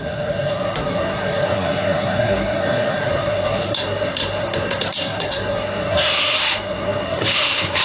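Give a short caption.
12V cordless impact drill driving screws into a wall in short runs, the motor's pitch rising and falling with the trigger.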